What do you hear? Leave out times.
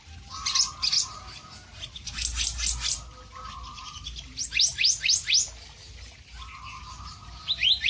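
Caged selendang biru (black-naped monarch) singing.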